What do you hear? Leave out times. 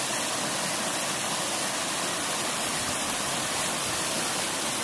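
Creek water rushing over rocks and logs in small rapids.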